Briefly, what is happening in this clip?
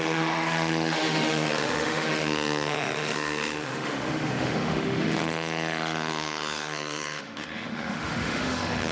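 Racing motorcycle engines at high revs, their pitch climbing and dropping again and again as the bikes accelerate, shift and pass.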